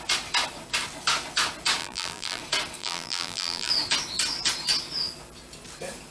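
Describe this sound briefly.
Chef's knife chopping chives on a plastic chopping board.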